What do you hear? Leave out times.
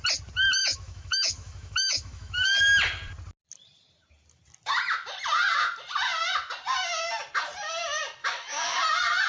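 Animal calls.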